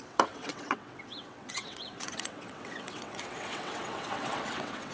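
Outdoor ambience: a few sharp knocks in the first second, some short bird chirps, then a passing vehicle's noise that swells and fades.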